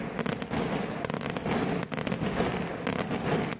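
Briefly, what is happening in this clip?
Daytime aerial fireworks bursting in a dense, rapid barrage of bangs and crackles that runs almost without a break.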